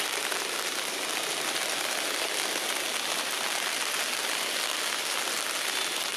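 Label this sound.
rain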